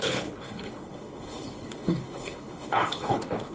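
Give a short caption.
Cutlery clinking and scraping against a plate during a meal.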